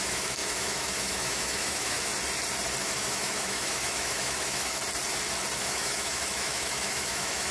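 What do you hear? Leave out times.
Chicken thigh sizzling in a stainless steel frying pan, a steady sizzle from the bubbling fat and juices around the meat.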